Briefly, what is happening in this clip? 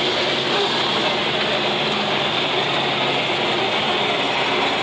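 John Deere 4020 tractor engine running steadily under load while it pulls a 1408 rotary cutter (brush hog) through grass, the engine and cutter blending into one constant drone with no letup.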